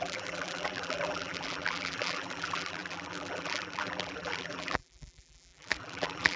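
Swimming-pool ambience on an old home-movie sound track: water sloshing and faint children's voices under steady hiss and a low hum. The sound drops out for about a second some four and a half seconds in, then comes back with a few clicks.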